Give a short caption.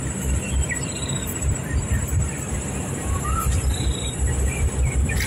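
Outdoor ambience: a steady high insect drone with a few faint, scattered bird chirps, over a low fluttering rumble of wind on the microphone.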